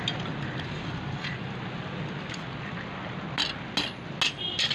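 A hand hammer striking a thin steel axe blade laid on a steel anvil block: a few light metal clinks as the blade is handled, then about five quick, ringing hammer blows near the end, over a steady low rumble.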